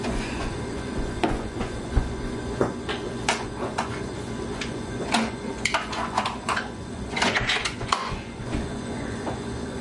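Scattered plastic clicks and knocks as a Keurig single-serve coffee maker's lid is lifted, a K-cup pod is handled and dropped into the holder, the lid is shut and a button is pressed. A steady low hum runs underneath.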